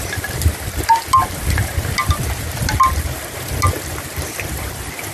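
Scattered short ringing pings, about six of them at irregular intervals, the loudest about a second and a half and three seconds in, over a low wind rumble on the microphone.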